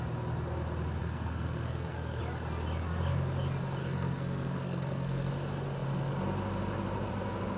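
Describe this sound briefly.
JCB 3DX backhoe loader's diesel engine running as the machine works.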